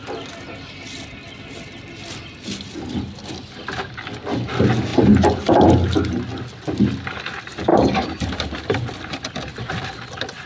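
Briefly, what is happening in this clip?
Irregular knocks and thumps from a small boat's hull as green nylon net traps are handled on board, with the rustle of the netting between them.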